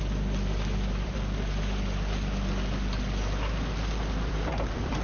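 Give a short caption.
Yanmar excavator's diesel engine running steadily, heard from inside the cab, with a few sharp knocks as the bucket works through the dam.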